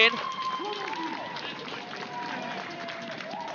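A commentator's voice breaks off at the start, then the open-air ambience of an empty stadium with distant shouts and long calls from players on the pitch as a free kick goes in for a goal.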